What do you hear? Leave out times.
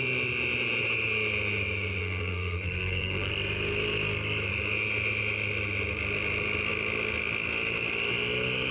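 YCF 125cc four-stroke pit bike engine at race pace on track.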